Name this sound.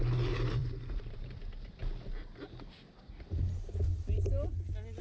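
bicycle riding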